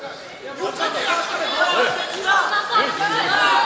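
Chatter of many voices talking over one another: spectators in a sports hall.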